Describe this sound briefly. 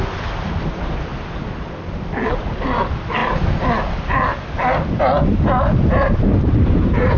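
Wind buffeting the microphone over waves washing against lava rocks.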